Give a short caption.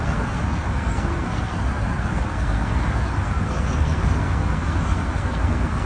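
Steady wind rumble on the microphone, with faint, scattered chirps of small birds.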